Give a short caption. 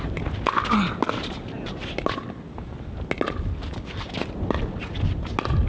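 Pickleball rally.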